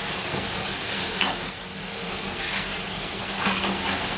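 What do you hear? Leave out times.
Food sizzling and frying in a pan over a high gas flame while it is flambéed: a steady hiss over a low hum.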